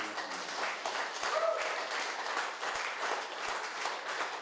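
Applause: a group of people clapping their hands, a dense patter of claps.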